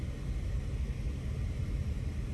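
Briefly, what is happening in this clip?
Car cabin noise while driving on a snow-covered road.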